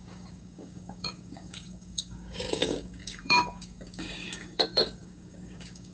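Chopsticks and spoons clinking against ceramic bowls in a few sharp, ringing clicks, the loudest about three and a half seconds in, with quiet chewing between them.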